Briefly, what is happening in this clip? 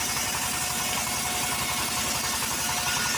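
Homemade engine-driven bandsaw mill running steadily while its blade slices lengthwise through a teak slab: a constant engine drone under the noise of the blade cutting wood.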